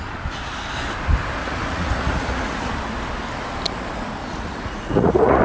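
Street traffic going by, with wind on the microphone and a louder swell of noise near the end.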